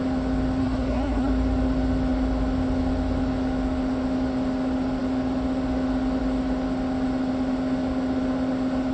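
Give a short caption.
Yaskawa Motoman EA1900N dual-arm welding robots on a test run, moving without welding.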